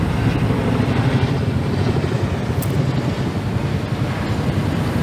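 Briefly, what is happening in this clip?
Tandem-rotor military helicopters flying overhead, a steady, loud rotor beat that holds through the whole pass.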